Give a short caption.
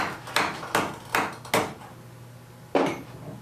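Blacksmith's hand hammer striking hot iron.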